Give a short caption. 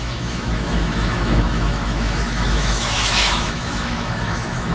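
Car cabin noise: a steady low engine and road rumble with a faint even hum, heard from inside the car.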